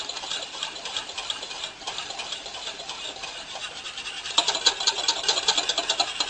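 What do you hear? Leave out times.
Gravy being stirred in a stainless steel saucepan, the utensil clicking against the pan's metal sides.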